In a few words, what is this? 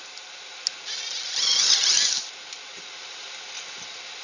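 drill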